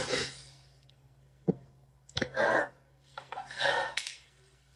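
A person chewing noisily: short mouth noises about once a second, with a sharp click a little under two seconds in, over a steady low hum.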